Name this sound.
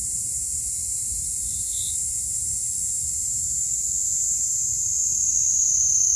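insects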